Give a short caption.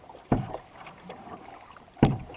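Canoe paddle strokes in calm water: irregular splashing and dripping.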